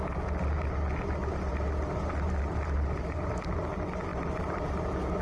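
Wind buffeting the microphone of a camera on a road bike's handlebars at about 28 km/h, a steady low rumble, with tyres hissing on a wet road.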